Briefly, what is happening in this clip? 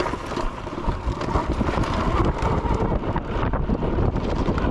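Ubco 2x2's two 1,000 W hub motors, one in each wheel, whining under way, the pitch rising and falling with speed over steady wind noise.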